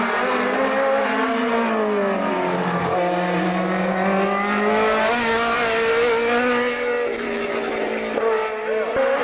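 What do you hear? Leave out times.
Racing car engines revving hard on a hillclimb, pitch repeatedly climbing and dropping with gear changes and corners as the cars pass one after another.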